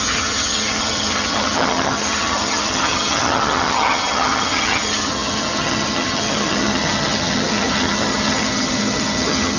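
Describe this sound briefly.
Ingco 1400W electric pressure washer running, its motor humming steadily under the hiss of the water jet spraying a car wheel.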